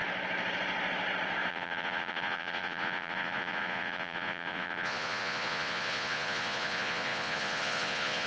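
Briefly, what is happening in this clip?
Diesel freight locomotive's engine running steadily while flames shoot from its exhaust stack.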